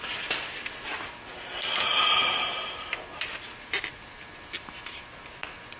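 Hands handling a truck's front ABS wheel-speed sensor wire and its rubber grommets and clips. Scattered sharp clicks, the sharpest a little over five seconds in, with a longer hissing rustle about two seconds in.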